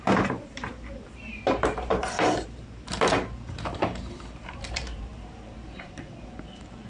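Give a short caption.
Irregular clicks and knocks from handling a HUINA 1592 remote-control excavator model on a table.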